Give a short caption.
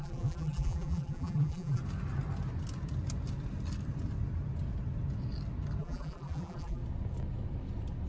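Car in motion on a highway, heard from inside the cabin.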